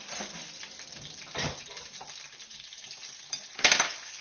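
Halved tomatoes sizzling steadily in oil in a frying pan, with a few sharp knocks of a metal utensil against the pan, the loudest near the end.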